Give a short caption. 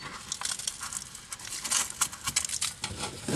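Packed dirt, dead leaves and rust flakes being scraped and pulled by a gloved hand out of the pocket behind a Škoda Octavia's front wheel-arch liner: irregular scraping, crumbling and rustling with sharp clicks and knocks of plastic and metal.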